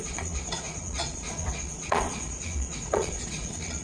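Metal knife cutting through soft food on a stainless steel plate, the blade striking the plate with two sharp clinks about a second apart, each ringing briefly.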